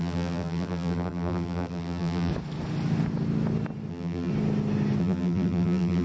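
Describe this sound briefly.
Tow boat's engine running steadily at speed, with the rush of water and wind noise on the microphone.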